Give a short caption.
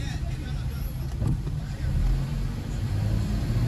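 Car being driven with the windows open: a steady low engine and road rumble heard from inside the cabin, with outside street noise coming in through the open windows.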